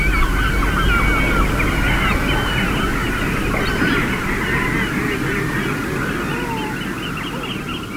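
A flock of estuary birds calling, many short overlapping calls at once, over a low steady rumble. The calls fade out steadily over the second half.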